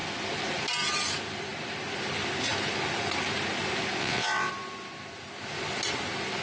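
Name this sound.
wok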